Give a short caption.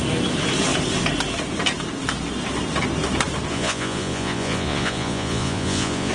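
A steel ladle stirs thick palak meat curry in a steel pan, clinking and scraping against the metal again and again, over a steady low rumble of road traffic.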